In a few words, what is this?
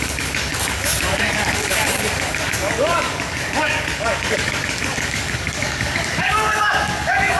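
paintball marker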